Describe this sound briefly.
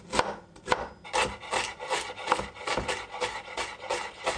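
Chef's knife shredding red cabbage on a wooden cutting board.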